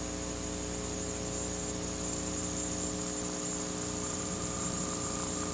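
Steady electrical mains hum with a stack of buzzing overtones, a thin high whine and hiss: the line noise on the audio track of an old analog videotape recording, unchanging throughout.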